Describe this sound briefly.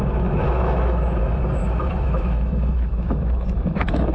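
Heavy, steady wind rumble on the microphone as a cyclocross bike is ridden at race pace, with a few sharp knocks and rattles from the bike going over rough ground.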